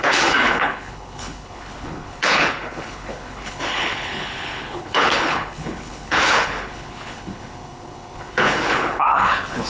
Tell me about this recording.
Two guys playing bob at Krogerup Højskole